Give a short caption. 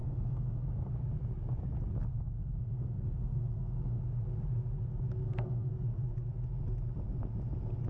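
Wind buffeting the microphone of a camera on a moving bicycle.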